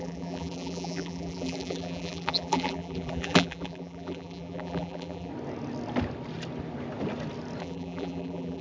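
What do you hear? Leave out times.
Choppy water slapping against a bass boat's hull with wind, under a steady low hum.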